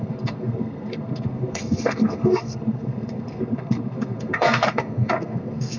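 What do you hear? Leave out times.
Scattered small clicks, taps and scratches of hands and a small screwdriver working on the parts and wiring of an opened laptop.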